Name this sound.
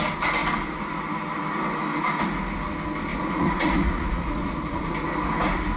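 hand mixer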